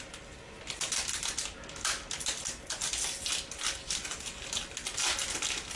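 Foil trading card pack wrapper crinkling and crackling in the hands as it is torn open, with a sharper snap near the middle and another near the end.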